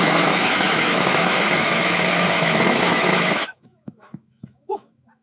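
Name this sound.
power tool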